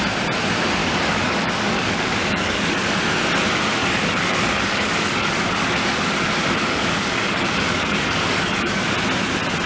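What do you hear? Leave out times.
Class 18E electric locomotive's cooling blowers running steadily as a loud, even rush of air.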